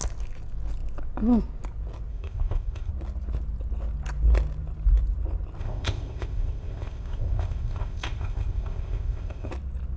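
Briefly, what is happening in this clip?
A person eating close to the microphone: crunchy bites and chewing of crispy lechon kawali (deep-fried pork belly), with sharp crunches scattered irregularly over a low steady rumble.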